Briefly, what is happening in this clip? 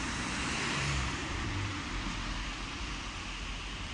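Road traffic on rain-wet streets.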